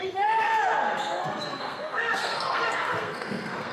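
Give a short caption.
Basketball game sounds on a gym floor.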